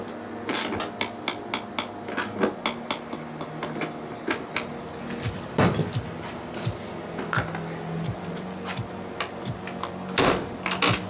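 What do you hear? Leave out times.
Airstream aluminium entry door being worked open and shut, its latch mechanism clicking repeatedly, with a few louder knocks as the door closes and catches on the freshly adjusted latch.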